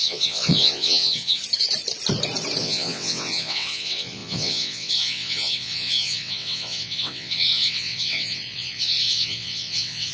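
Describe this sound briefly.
Steady high-pitched insect chorus, shrill and unbroken.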